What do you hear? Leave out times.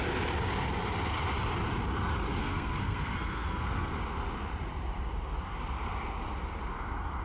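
Airbus A320-232's two IAE V2500 turbofan engines at takeoff thrust, a loud jet roar as the airliner races down the runway, lifts off and climbs away.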